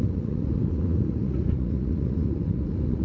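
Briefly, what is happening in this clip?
Steady low roar of engine and airflow noise inside the cabin of an Airbus A320neo climbing out shortly after takeoff, heard from a window seat over the wing.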